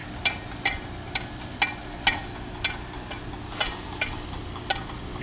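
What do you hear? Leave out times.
Steel reinforcing bars clinking.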